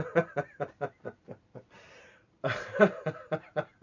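A man laughing, lost for words: a quick run of short breathy laughs, then a louder burst of laughter about three seconds in.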